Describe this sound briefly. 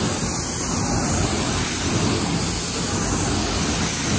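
Carpet-cleaning machine running steadily: an even rushing roar with a faint steady hum under it.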